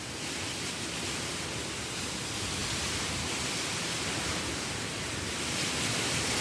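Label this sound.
rain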